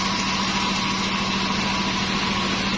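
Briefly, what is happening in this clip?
Sawmill machinery running steadily with no cutting load: an even motor hum.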